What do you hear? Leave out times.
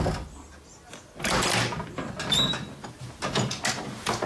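A panelled wooden door being handled and opened, with a few loud thuds and scattered clicks of the latch and knob.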